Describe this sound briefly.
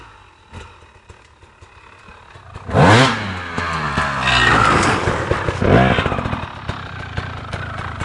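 Enduro dirt-bike engines revving hard on a steep climb.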